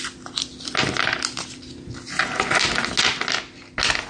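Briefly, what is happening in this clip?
Paper wrappers of Maoam Bloxx chewy candies being torn open and crinkled by hand.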